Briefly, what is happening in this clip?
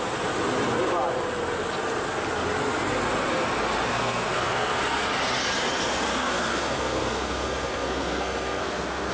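Street sound from a camcorder's own microphone: people talking and motor vehicle engines running.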